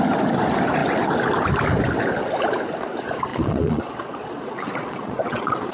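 Shallow seawater sloshing and trickling around the legs of people wading across a reef flat, with a couple of louder splashes.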